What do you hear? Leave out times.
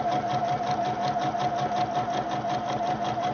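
Electric sewing machine running steadily while sewing a row of long straight gathering stitches along a fabric edge: an even motor whine with rapid, regular needle strokes.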